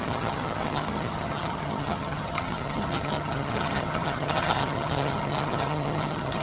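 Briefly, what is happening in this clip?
Steady wind and road noise picked up by a handlebar-mounted GoPro on a bicycle riding along a street with car traffic.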